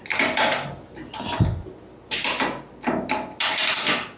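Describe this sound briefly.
Caster wheels being fitted by hand into the steel base of a mobile filing cabinet: a run of short scraping and rattling sounds as the wheel stems are turned and the wheels swivel.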